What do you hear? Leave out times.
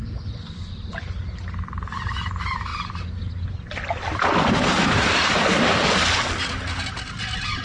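Birds chirping and calling over a low steady rumble.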